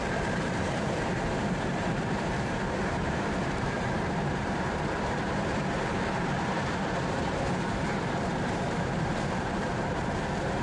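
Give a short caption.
Steady road noise inside a car driving at freeway speed: an unbroken rumble of tyres and wind.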